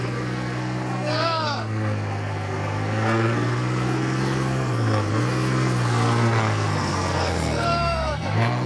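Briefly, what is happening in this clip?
Heavy-duty pickup truck engines running under load as they tow a line of vehicles through snow.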